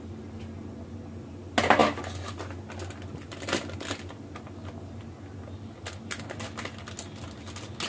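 A ladle clattering against a cooking pot: one loud clatter about one and a half seconds in, a couple more knocks soon after, then scattered light clicks.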